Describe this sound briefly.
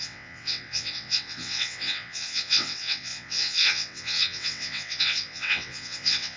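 Hot oil with a spoonful of ghee sizzling and crackling in a cooking pot, a dense, irregular run of sharp pops and spits.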